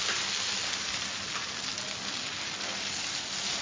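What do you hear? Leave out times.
Oyster omelette frying in oil in a large wok, sizzling steadily, with a metal ladle and scraper clacking and scraping against the pan many times as it is stirred and turned.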